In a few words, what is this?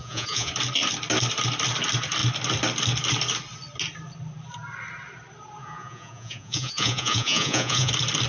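sewing machine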